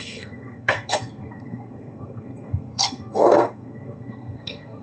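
A person slurping and eating noodles in several short sucking bursts: one at the start, two quick ones about a second in, and the loudest about three and a half seconds in.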